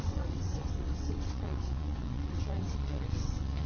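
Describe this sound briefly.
MAN 18.240 single-decker bus's six-cylinder diesel heard from inside the passenger saloon.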